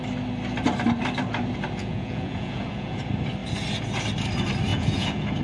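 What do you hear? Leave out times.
Crawler excavator's diesel engine running steadily under load, with irregular knocks and clatter of the steel bucket against large boulders as it works the rock pile.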